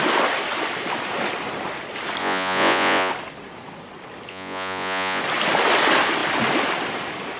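Ocean surf washing onto a beach: two waves swell in and fall away, the second building from about four and a half seconds in.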